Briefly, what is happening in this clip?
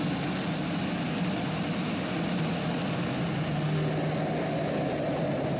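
Pilatus PC-21 turboprops running at low power on the ground: a steady propeller drone under a high turbine whine. One aircraft starts to taxi.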